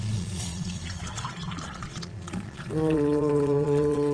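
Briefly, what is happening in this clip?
Water sloshing and pouring from an aluminium pan.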